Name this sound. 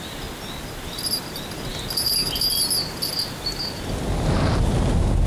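fishing bell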